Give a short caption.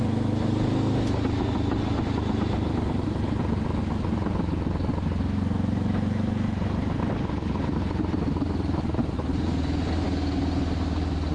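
Honda CB500X's parallel-twin engine running under way, its pitch rising and falling again and again with throttle and gear changes.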